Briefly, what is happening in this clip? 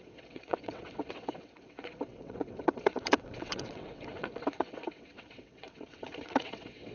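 Mountain bike rolling down a rocky dirt trail: tyres crunching over gravel and stones.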